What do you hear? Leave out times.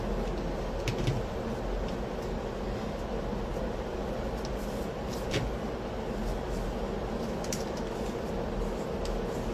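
Steady room hum with a low constant tone, broken by a few soft clicks and taps.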